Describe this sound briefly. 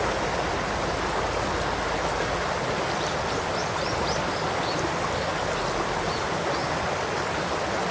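Shallow river running over a stony gravel bed, its water babbling steadily with an even, unchanging rush.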